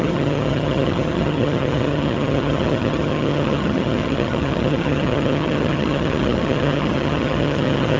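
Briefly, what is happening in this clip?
Loading machinery running with a steady drone and a constant hum.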